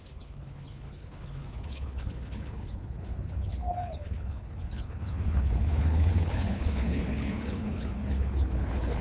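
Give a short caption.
Outdoor background: a low, uneven rumble with a few faint bird chirps.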